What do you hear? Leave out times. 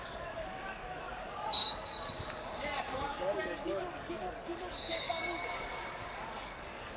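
Referee's whistle blasts in a busy wrestling gym.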